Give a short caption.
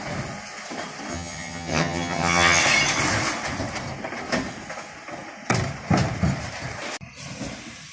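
Mercedes Econic refuse truck with a Faun Variopress body running at the kerb, its engine and hydraulic bin lifters working while bins of glass, cans and plastic are tipped into the hopper.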